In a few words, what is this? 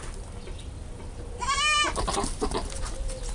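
goat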